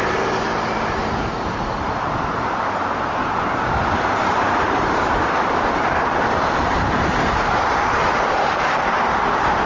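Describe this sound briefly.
Motorway traffic passing steadily: lorries and cars going by with a continuous rush of tyre and engine noise.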